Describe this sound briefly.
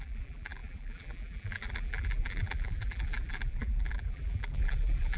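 Snowboard riding through deep powder snow.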